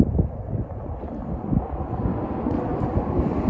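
Wind buffeting the microphone: a low rumble with irregular thumps.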